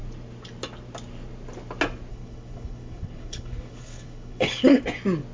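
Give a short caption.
Scattered light clicks of a spoon and a fork against soup bowls over a steady low hum.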